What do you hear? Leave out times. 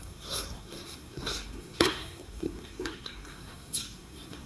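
Close-up chewing of raw leunca (black nightshade) berries and rice.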